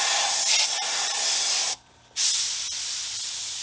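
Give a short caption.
Steady hiss of compressed air from a blow gun, drying a freshly washed engine block so the cylinder bores don't flash rust.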